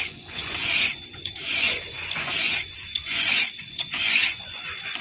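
Round file scraping across the cutter teeth of a Stihl 070 chainsaw chain: hand sharpening, about seven even rasping strokes.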